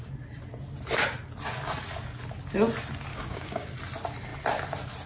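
Cardboard retail box and tissue paper being handled during unboxing. There is a sharp snap about a second in, then paper crinkling, and another snap near the end.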